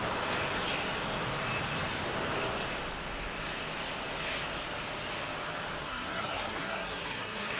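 Jet engines of a Boeing 787 airliner at taxi power, heard from a distance: a steady hiss with a faint high whine running through it.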